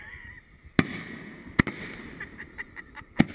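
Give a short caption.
Aerial fireworks going off: a string of sharp bangs, more than a dozen, spaced irregularly, some with a short ringing tail.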